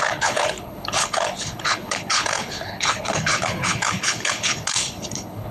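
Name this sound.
scissors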